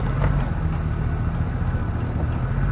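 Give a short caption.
Off-road vehicle engine running steadily.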